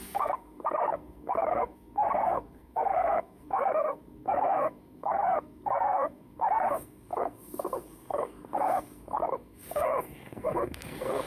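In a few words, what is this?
guinea pig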